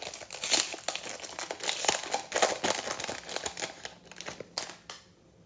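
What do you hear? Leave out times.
Wrapper of a 2021 Topps Chrome baseball hobby jumbo pack being torn open and crumpled by hand.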